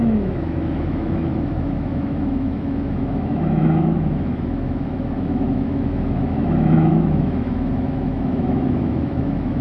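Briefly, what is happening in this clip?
Bentley Bentayga SUV engine pulling hard up a sand dune.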